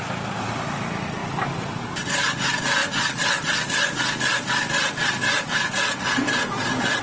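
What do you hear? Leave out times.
Angle grinder fitted with a sanding disc running against a forged steel ball peen hammer head, sanding and polishing it. The grinding noise pulses rhythmically for a stretch, and later the motor's pitch repeatedly dips and recovers as the disc is pressed into the work and eased off.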